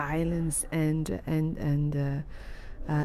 City Library, Hamm, Germany - Rwanda is a women’s country …
The noise of the bus terminal outside the library got a bit overwhelming… so we pulled to chairs in a far away corner of the library and continued with our conversation. Here, Carole tells us about the 1994 Genocide in Rwanda from a woman's perspective…
We are with the actor Carole Karemera from Kigali, Rwanda was recorded in Germany, in the city library of Hamm, the Heinrich-von-Kleist-Forum. Carole and her team of actors from the Ishyo Art Centre had come to town for a week as guests of the Helios Children Theatre and the “hellwach” (bright-awake) 6th International Theatre Festival for young audiences.
Carole’s entire footage interview is archived here: